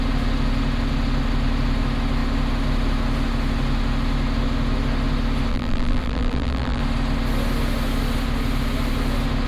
嘉義客運北港站, Beigang Township - Old bus terminal
Old bus terminal, traffic sound
Binaural recordings, Sony PCM D100+ Soundman OKM II
Yunlin County, Taiwan